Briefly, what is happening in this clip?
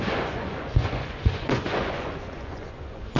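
Aerial firework shells bursting in an irregular run of about a dozen sharp bangs, each trailing off in echo.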